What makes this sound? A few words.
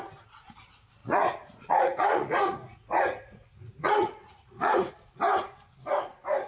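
dog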